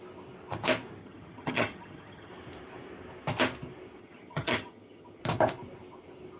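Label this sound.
knife chopping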